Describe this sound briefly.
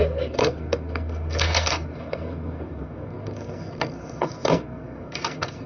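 Sharp clicks and taps of a tempered-glass screen protector kit being handled on a smartphone: fingernails and a plastic alignment frame knocking against glass and the table.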